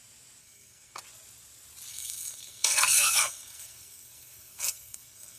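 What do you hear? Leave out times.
Chicken and red onion sizzling in a stainless steel skillet.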